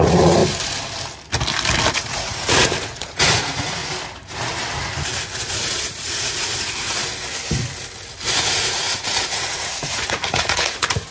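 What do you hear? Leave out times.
Plastic packaging crinkling and rustling as it is handled: cellophane wrap and thin plastic bags, with many sharp crackles.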